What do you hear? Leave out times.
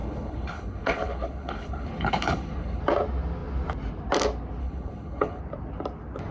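Glass nail polish bottles being set down one by one on a tabletop.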